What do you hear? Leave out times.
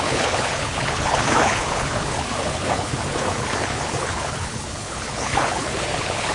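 Wind on the microphone with washes of small waves lapping against a stone shoreline, swelling and fading several times.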